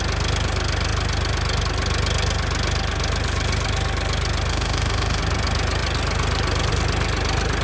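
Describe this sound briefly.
Farmtrac Champion XP41 tractor's diesel engine running steadily as the tractor drives through the field.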